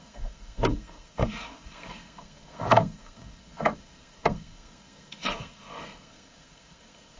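A series of irregular sharp knocks and thuds, about six in all, each with a short ringing tail; the loudest comes a little over two and a half seconds in.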